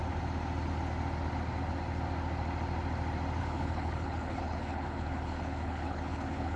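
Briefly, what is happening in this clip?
Diesel engines of a Massey Ferguson 7250 tractor hauling a loaded soil trolley and a JCB 3DX backhoe loader, running steadily under load.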